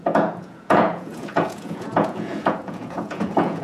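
A regular series of short, sharp knocks and rubs, about one every half second or so and loudest about half a second in: an over-the-range microwave being bolted up under a wooden cabinet, its top mounting bolt being turned after the threads have caught.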